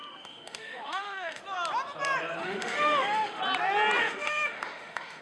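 Several people's voices calling and talking over one another, with scattered sharp clicks.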